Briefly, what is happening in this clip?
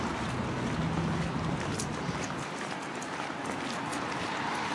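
Street traffic: cars driving past in a steady rush of noise, with low engine hum that swells and fades as vehicles go by.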